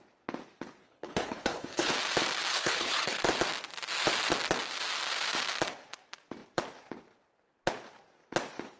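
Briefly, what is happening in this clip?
Firework compound cake firing aerial shells.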